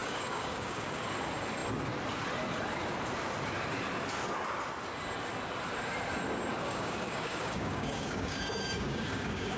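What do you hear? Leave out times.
Car body-shop machinery running: KUKA industrial robot arms at work, with a dense mechanical din, whines that rise and fall, and scattered clicks and clanks.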